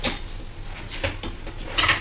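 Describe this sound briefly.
Hands crushing and fluffing a crisp, freshly cooked laccha paratha on a wire cooling rack to loosen its layers.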